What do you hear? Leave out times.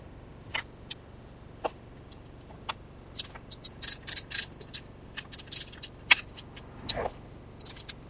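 Sharp metallic clicks of a hand ratchet and socket running down the fastening nuts on an air-cooled VW engine's oil pump cover. The clicks come scattered.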